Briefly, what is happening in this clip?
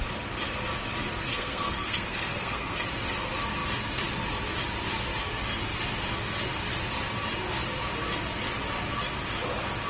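Vina Roaster coffee roaster running mid-roast: a steady rushing noise from the rotating drum and blower, with a fine rattle of beans tumbling inside.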